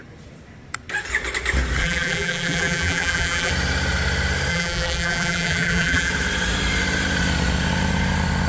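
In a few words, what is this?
motorcycle engine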